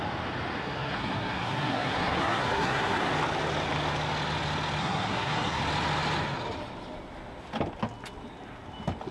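Land Rover Discovery driving up and pulling in, its engine running steadily and then cut off sharply about six and a half seconds in. A few clicks and knocks follow as the driver's door is opened.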